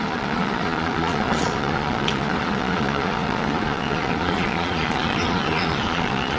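Steady background rumble with birds chirping in short calls, mostly around four and a half seconds in, and a couple of faint clicks about one and a half seconds in.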